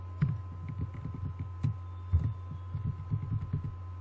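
Computer keyboard typing: a run of irregular, soft key thumps and clicks, over a steady low electrical hum with a faint high steady tone.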